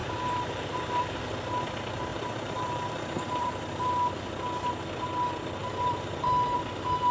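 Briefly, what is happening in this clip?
A dump truck's reversing alarm beeping steadily in a regular series as the truck backs up, over the constant sound of its engine running.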